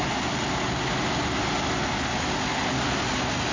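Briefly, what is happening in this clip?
Claas Dominator 98 SL Maxi combine harvester running steadily under load, its diesel engine and threshing gear making a loud, even hum.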